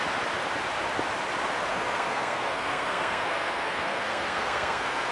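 Small surf washing steadily onto a sandy beach.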